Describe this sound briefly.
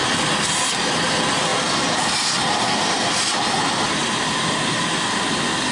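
A vacuum cleaner running steadily, sucking carbon gunk scraped loose with a small screwdriver out of clogged EGR ports in an intake manifold. Its steady whoosh is broken now and then by brief louder, hissier moments.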